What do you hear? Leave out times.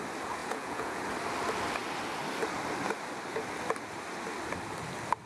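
Small sea waves breaking and washing over the shallows.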